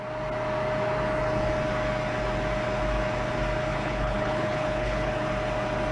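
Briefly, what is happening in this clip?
Gas torch flame running steadily into a ceramic melt dish, melting precipitated gold powder.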